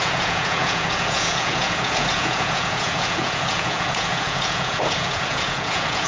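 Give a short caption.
Fire engine's diesel engine idling with a steady low hum, with a few short sharp clicks and knocks over it.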